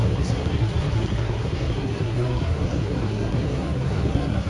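Street traffic: a steady low rumble of engines from cars, motorcycles and motorized tricycles passing close by.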